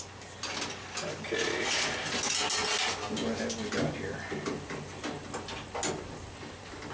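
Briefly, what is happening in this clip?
Wire cutters snipping and clicking on wires inside a furnace's sheet-metal cabinet, with scattered sharp clicks and knocks of tools and metal being handled.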